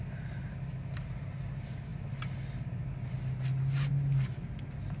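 Car engine running, heard from inside the cabin as a steady low hum that swells louder for about a second near the end, with a few light clicks.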